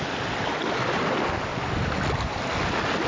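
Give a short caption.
Small waves washing around the ankles in shallow surf, with wind rumbling on the microphone.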